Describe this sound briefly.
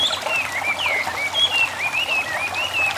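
A babbling stream trickling steadily, with birds singing over it in quick high chirps and twittering phrases.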